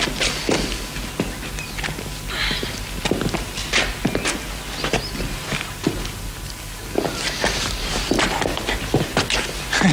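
Footsteps of several people, irregular steps and shuffles, getting busier near the end.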